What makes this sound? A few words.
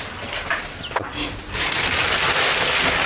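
chopping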